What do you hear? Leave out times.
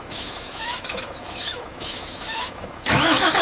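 UD Quester truck's diesel engine revving under load as it pulls through deep mud.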